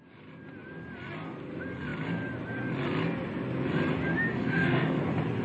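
Several autocross saloon-car engines running together on the starting grid, fading in from silence at the start, with a wavering high whistle over them.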